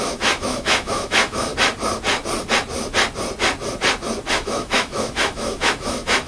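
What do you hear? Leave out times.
Breath of fire.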